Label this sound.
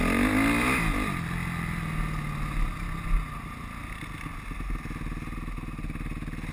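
dirt bike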